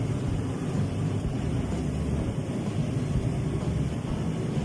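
Steady roar of commercial kitchen wok range burners and exhaust hood running at full tilt.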